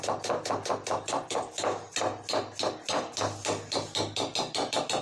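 Wire whisk beating a thick flour-and-milk dough mixture in a bowl, its wires knocking against the bowl's side in a fast, steady rhythm of about five or six strokes a second.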